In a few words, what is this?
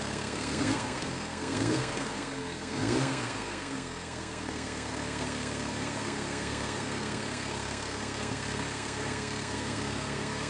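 ATV engine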